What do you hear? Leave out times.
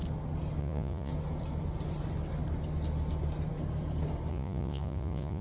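Mukbang eating sounds: faint wet slurping and small clicks of people eating a seafood boil by hand, over a steady low hum.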